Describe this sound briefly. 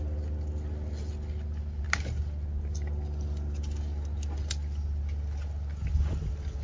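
A steady low motor hum, like an idling engine, with several sharp clicks scattered through it.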